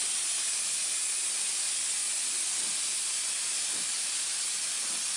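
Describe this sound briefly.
Steam locomotive letting off steam.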